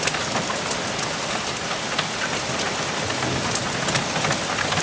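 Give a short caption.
Steady rain falling during a thunderstorm.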